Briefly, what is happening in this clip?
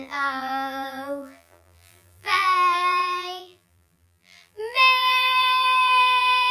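A young girl singing unaccompanied without words, holding three long notes that step up in pitch.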